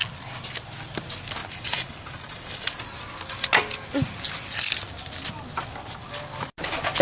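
Razor blades cutting and scraping the papery skins off shallots held in the hand: irregular light clicks and crackles, with one sharper click about three and a half seconds in.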